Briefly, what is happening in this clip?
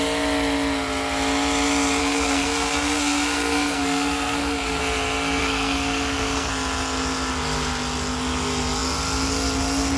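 Pulling tractor's engine revving hard.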